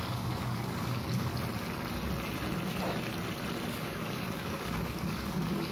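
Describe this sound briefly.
Pan of pinakbet stew simmering on a lit gas burner: a steady low rushing with a light crackle.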